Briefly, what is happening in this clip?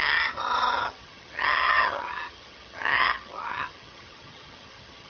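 Blue-fronted amazon parrot calling.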